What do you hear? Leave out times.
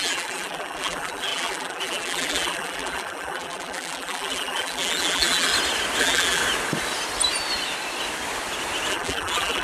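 A large flock of gulls calling, many short cries and brief squeals overlapping over a steady background rush, with one short knock late on.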